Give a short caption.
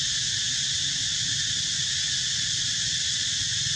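A loud, steady, high-pitched chorus of insects droning without a break.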